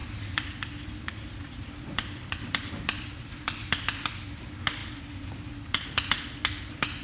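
Chalk writing on a blackboard: a quick, irregular string of light taps as the chalk strikes the slate, with soft scratching between them.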